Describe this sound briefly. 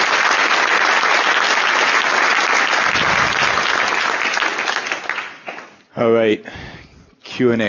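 A large audience applauding steadily for nearly half a minute.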